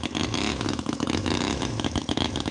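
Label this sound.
model engine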